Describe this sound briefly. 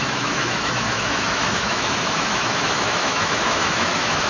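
Several American Flyer toy trains running together around a layout: a steady whir of their motors and wheels on the track.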